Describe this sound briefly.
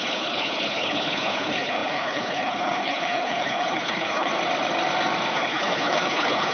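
Large fire-rescue truck's diesel engine running as it manoeuvres.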